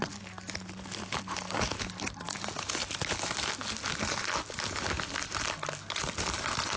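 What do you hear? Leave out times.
Black plastic mailer bag crinkling and crackling as hands handle and open it.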